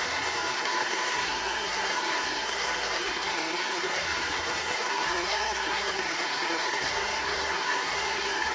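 Electric stand mixer running steadily, its flat beater creaming margarine and sugar in a stainless steel bowl: an even motor whine with a couple of fixed tones.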